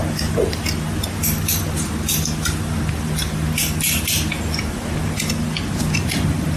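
Hoof knife paring away the excess old sole of a horse's hoof: short, irregular scraping cuts, over a steady low hum.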